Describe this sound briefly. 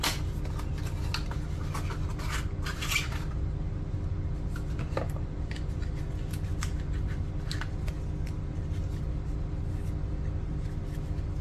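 Cardboard packaging being handled: scattered rustles and small clicks from the flaps and inserts of a white paper box.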